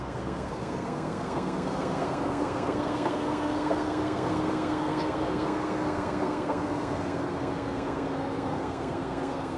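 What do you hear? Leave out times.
Mitsubishi pickup driving on a dirt track, heard from inside the cab: a steady engine hum over tyre and road noise.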